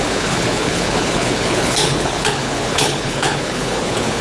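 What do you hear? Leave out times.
Steady hiss of a paint-hangar's ambience, broken by about seven sharp knocks.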